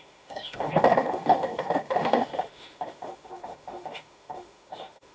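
A male red-winged blackbird arriving on a wooden platform feeder: a couple of seconds of fluttering and scuffling in the seed, then a run of quick ticks as it works through the seed, with a few faint high chirps.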